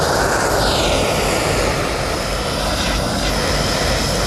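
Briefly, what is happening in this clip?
Handheld gas torch burning with a steady roaring hiss as its flame caramelizes a honey and brown sugar glaze on a ham. The tone of the roar slowly rises and falls as the flame is swept over the meat.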